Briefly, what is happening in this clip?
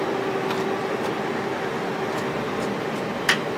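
Steady mechanical hum with one constant held tone from running equipment in a cinema projection room. A few light clicks come from hands working the film path of a 35mm projector during lacing.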